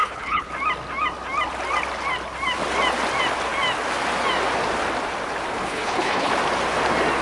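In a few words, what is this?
seagull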